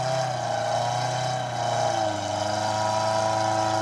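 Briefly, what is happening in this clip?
Suzuki Vitara off-roader's engine revving hard under load as it climbs a steep dirt slope.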